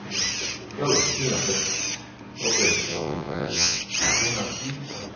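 Small electric motor whirring in about six short bursts, each with a pitch that rises and falls.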